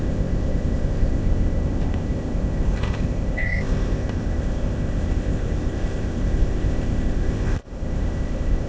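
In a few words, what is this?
truck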